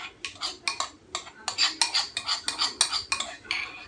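A spoon clinking and scraping against a bowl in quick, irregular strokes as a runny homemade oat mixture is stirred.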